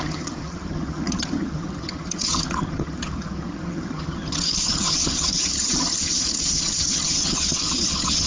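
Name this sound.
fly reel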